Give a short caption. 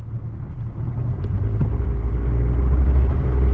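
Outboard motor running a fishing boat along at speed: a steady low engine drone with rushing water and wind noise.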